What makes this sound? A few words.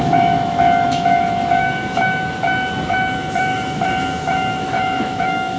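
crossing bell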